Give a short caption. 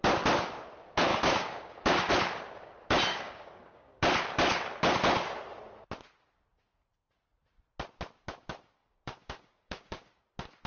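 Pistol shots fired in rapid strings, mostly as quick pairs (double taps on each target), by a competitor shooting an IPSC stage.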